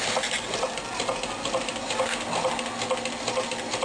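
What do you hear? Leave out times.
Meccano Stirling engine running.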